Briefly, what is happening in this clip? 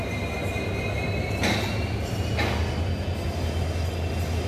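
Indian Railways WDP4D diesel-electric locomotive (two-stroke EMD engine) rolling slowly into a platform with its train.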